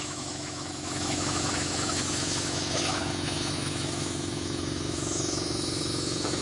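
Hypertherm Powermax 45 SYNC air plasma cutter running on the CNC table: a steady, loud hiss of the torch's air and arc over a faint hum. A brief clatter of metal comes near the end.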